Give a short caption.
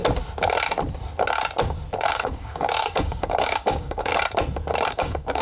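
Socket ratchet wrench clicking in regular strokes as it turns the draw bolt of a Q-Max knockout punch, cutting a hole through the plastic turbine housing wall.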